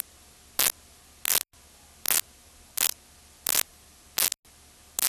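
Static from blank, unrecorded videotape played past the end of the recording: short, loud bursts of noise at an even pace, about three every two seconds, with faint hiss between them.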